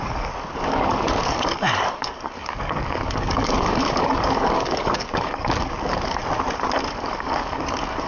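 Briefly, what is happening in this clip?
Mountain bike descending a rough, rocky dirt trail: tyres running over dirt and stones and the bike rattling over bumps, with many sharp knocks and a low wind rumble on the camera microphone.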